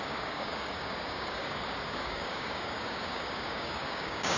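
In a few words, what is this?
stream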